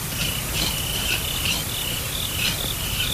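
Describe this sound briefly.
Crickets chirping at night: a faint, even run of short high chirps alternating between two pitches.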